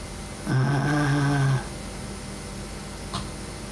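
A woman's voice giving one long, steady hummed 'mmm', closed-mouth and even in pitch, for about a second, starting about a second in. A faint click follows past the three-second mark.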